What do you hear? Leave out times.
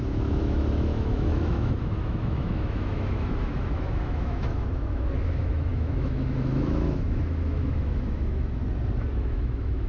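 Yamaha Ténéré 700's parallel-twin engine, fitted with an Akrapovic exhaust, running under way as the motorcycle is ridden, its pitch shifting a few times as the revs change.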